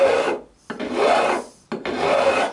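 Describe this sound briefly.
File strokes along the edge of a freshly fretted guitar neck, dressing the fret ends.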